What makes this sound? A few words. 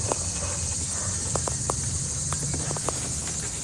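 cricket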